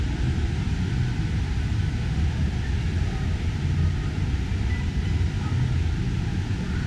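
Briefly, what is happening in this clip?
A steady low rumble with an even hiss above it.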